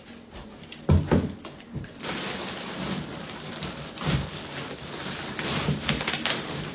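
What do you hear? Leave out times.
Packaging of a boxed gaming chair being handled during unboxing: irregular rustling and crinkling with scattered knocks and thumps as parts are moved about.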